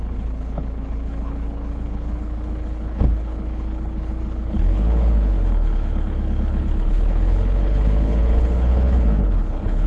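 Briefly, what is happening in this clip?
Car driving on a gravel road at moderate speed.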